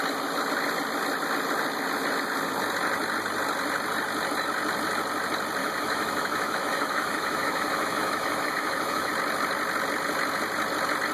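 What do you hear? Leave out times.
Peninsular Marine 6.5 diesel, a marinized 6.5-litre V8 diesel, running steadily, heard close up in the open engine compartment.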